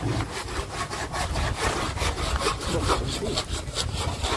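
Hand saw cutting through wood in steady, repeated back-and-forth strokes.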